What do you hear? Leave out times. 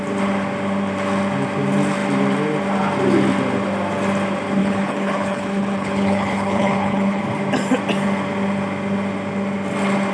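Cylinder boring machine cutting a bore in a Maruti Suzuki Eeco four-cylinder engine block, its spindle motor giving a steady hum.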